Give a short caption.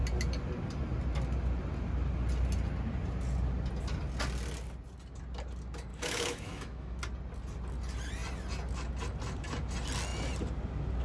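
Pit-area background: a steady low hum with scattered metallic clicks and clinks from mechanics working on a motorcycle engine.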